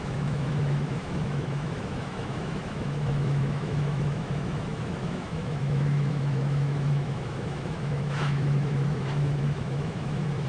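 TIP TIG (hot-wire TIG) welding arc on 904 stainless steel under argon shielding gas, starting at the outset and running as a steady hiss with a low buzz that comes and goes. It turns harsher and crackly near the end.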